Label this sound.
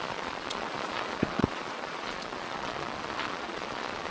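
rain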